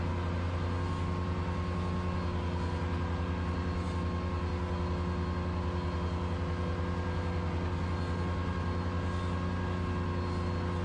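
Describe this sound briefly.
Ventrac 4500Z compact tractor's engine running steadily under load, driving its 72-inch finish mower deck through tall grass, heard from inside the cab.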